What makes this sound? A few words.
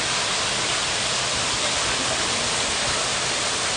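stream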